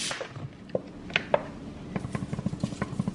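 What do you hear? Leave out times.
Seasoning shaken and ground over a tray of asparagus.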